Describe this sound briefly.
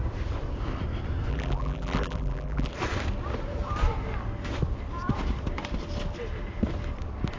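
Footsteps crunching in snow as someone walks, an irregular series of short crunches, with faint distant voices now and then.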